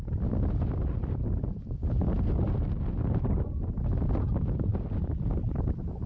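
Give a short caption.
Strong wind buffeting the microphone.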